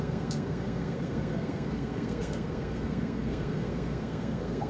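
Steady low hum inside a stationary E2 series Shinkansen car, from its air conditioning and onboard equipment running while stopped at the platform. A few faint, short high clicks sound over it.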